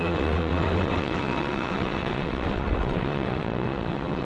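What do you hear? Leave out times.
Airbus A380 jet noise, a steady rushing rumble that slowly fades as the airliner rolls out down the runway after landing.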